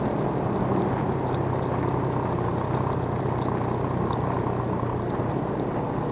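Motorcycle engine running at a steady cruising speed, with wind and road noise from the moving bike.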